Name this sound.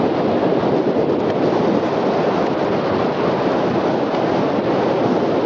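wind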